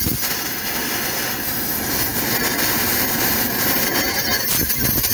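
Oxy-acetylene cutting torch fitted with a wash tip, running with a steady rushing hiss as it washes a welded bed hinge off a steel truck frame. A few sharp pops sound near the start and again about three and a half seconds in.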